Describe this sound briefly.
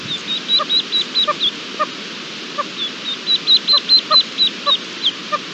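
Red-legged partridge hen and chicks calling.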